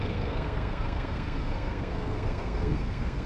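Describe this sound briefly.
Steady street traffic noise.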